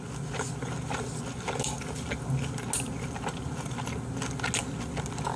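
A person chewing a mouthful of food close to the microphone, with a few short sharp clicks, the clearest about one and a half and three seconds in.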